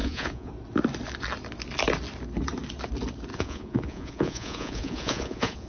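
Plastic shrink wrap crinkling and tearing as it is pulled off a cardboard jigsaw puzzle box, in an irregular run of sharp crackles.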